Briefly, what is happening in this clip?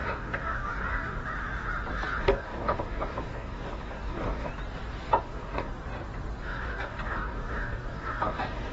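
Light clicks and knocks with a few short raspy bursts.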